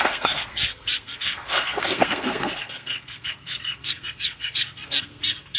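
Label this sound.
animal calls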